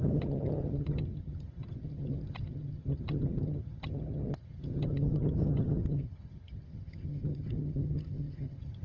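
Wind buffeting the microphone in four gusts, a deep rumble, with scattered light clicks of footsteps and rustling through tall dry grass.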